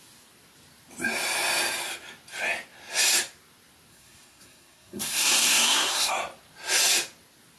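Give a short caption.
A man breathing hard with effort through repeated overhead band presses.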